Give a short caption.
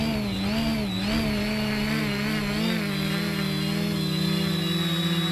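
Quadcopter's four brushless motors and 1045 propellers whining in hover, recorded from the onboard camera. The pitch wavers up and down as the flight controller corrects the craft's position on GPS position hold.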